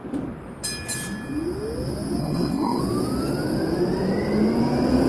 Soundscapes > Urban
voice 6 17-11-2025 tram
Rattikka, Tram